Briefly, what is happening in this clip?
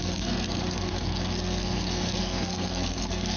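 Stick-welding arc crackling steadily as a 1/8-inch 7018 electrode burns on steel, running smoothly, over the steady hum of an engine-drive welding machine.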